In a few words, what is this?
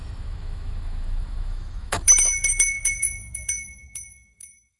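bicycle bell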